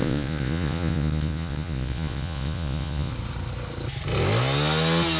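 Dirt bike engine running steadily while riding a dirt trail. About four seconds in, it revs once, the pitch climbing and then falling back.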